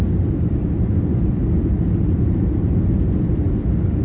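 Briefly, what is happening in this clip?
A steady low rumble inside a jet airliner's cabin as it moves along the runway for takeoff: engine noise mixed with the rumble of the plane rolling on the ground.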